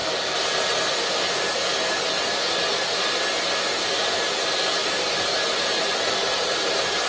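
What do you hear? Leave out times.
Handheld hair dryer blowing steadily, a rushing hiss with a thin steady whine from its motor; the rush of air swells and fades as the dryer is moved over a dog's coat.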